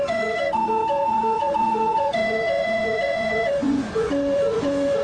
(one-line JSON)
{"title": "Weihnachtsmarkt Resselpark, Wien, Österreich - der unbekannte & ungenannte leierkastenmann", "date": "2012-11-18 20:41:00", "description": "an unauthorized organ grinder played at the edge of the christmas market (pcm recorder olympus ls5)", "latitude": "48.20", "longitude": "16.37", "altitude": "175", "timezone": "Europe/Vienna"}